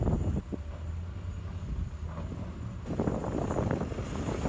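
Heavy diesel engines of a loaded dump truck and an excavator running, with a low rumble that grows louder about three seconds in.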